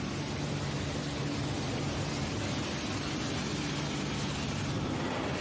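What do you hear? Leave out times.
High-pressure car washer running at good pressure after servicing: its pump motor hums steadily under the loud hiss of the water jet spraying onto a tiled floor.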